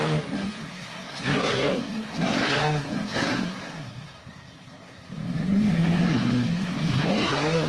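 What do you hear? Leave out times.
Off-road SUV engines revving hard in repeated bursts.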